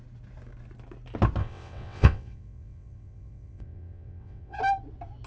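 Typewriter carrying case set down and handled on a work-table cutting mat: two heavy thumps about a second and a half and two seconds in, then a short metallic ringing clink from the case's metal handle and its brackets about four and a half seconds in.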